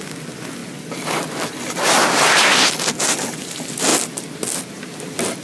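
Handling noise of a pencil being worked through a small picture frame: rustling and scraping that swells about one and a half seconds in, then a few short sharp clicks near the end.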